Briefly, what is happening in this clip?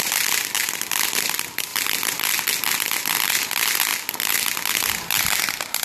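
Ground fountain firework spraying sparks.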